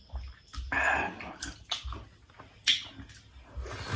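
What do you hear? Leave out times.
Close-up chewing and biting of crisp unripe green mango: irregular short crunches and mouth clicks.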